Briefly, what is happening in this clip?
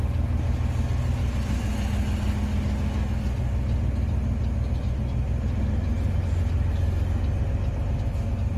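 Peterbilt semi truck's diesel engine running steadily at low speed, its low drone swelling and easing slightly over the span.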